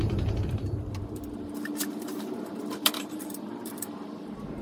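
Scattered light clicks and taps of small plastic mount parts being handled, with one sharper click a little past the middle.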